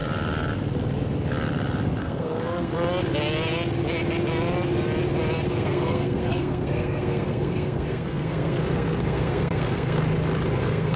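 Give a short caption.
ATV engines running steadily while riding along.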